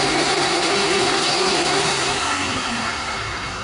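Ninja countertop blender pureeing roasted tomatillos and peppers into a green sauce on high, its motor giving a loud, steady whine. About halfway through it is switched off and the motor winds down, the whine falling in pitch and fading.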